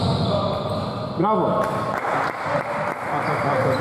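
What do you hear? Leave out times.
A basketball bouncing on a hardwood court during a game, with players' voices calling out, all echoing in a large sports hall.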